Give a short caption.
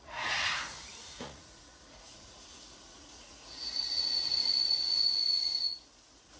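Haas SL30 CNC lathe turning a part under flood coolant, with a steady hiss and splash of coolant.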